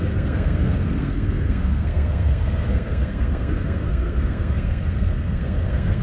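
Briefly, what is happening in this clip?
Freight cars of a Norfolk Southern train rolling past close by: a steady, loud rumble of steel wheels on the rails.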